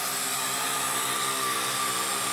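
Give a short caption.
Vivitar Skyview quadcopter hovering, its four propeller motors whirring steadily at a constant pitch.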